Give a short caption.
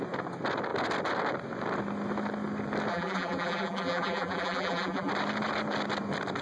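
Polaris RZR 900 XP side-by-side's twin-cylinder engine running under load on sand, its pitch rising and falling several times as the throttle changes, under heavy wind noise on the microphone.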